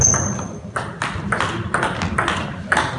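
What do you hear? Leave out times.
Table tennis rally.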